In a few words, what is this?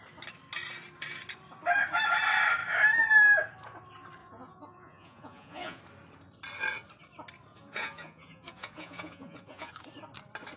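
rooster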